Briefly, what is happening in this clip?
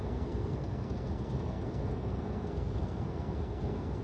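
Steady drone of a semi truck's engine and road noise heard inside the cab at highway speed.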